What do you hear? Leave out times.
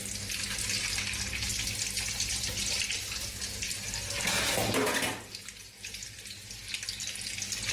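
Hot cooking oil in an aluminium wok sizzling, a steady crackling hiss as it heats up with salt stirred into it, small bubbles forming at the edges of the pan.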